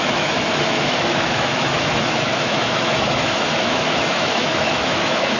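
Pond aerators running: a steady wash of churned water with a faint steady hum under it.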